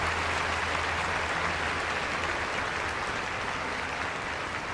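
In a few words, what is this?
audience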